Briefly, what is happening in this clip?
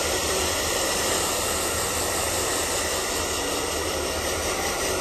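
Handheld electric hair dryer running steadily, a constant rush of blown air.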